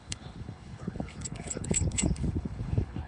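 Small plastic-and-metal clicks and clinks of a power cable being plugged into a TYT TH-8600 mobile radio and its controls handled, most of them bunched in the middle, over an uneven low rumble.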